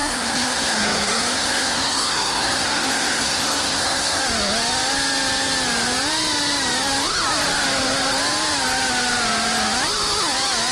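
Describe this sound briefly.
GEPRC CineLog35 FPV drone's brushless motors and propellers buzzing loud and close, recorded on board. The pitch rises and falls continually with the throttle.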